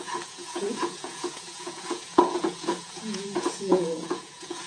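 Wooden spatula stirring and scraping sautéing onions and chilli powder around a nonstick wok, with the light sizzle of frying in oil underneath. There are many small irregular scrapes and knocks, and one sharper knock about two and a half seconds in.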